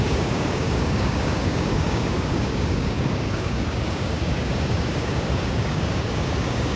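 Fast mountain river rushing over boulders: a steady, even roar of whitewater.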